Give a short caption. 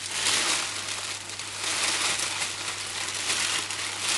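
Clear plastic bag crinkling and rustling as it is dragged and handled. It starts as short separate bursts.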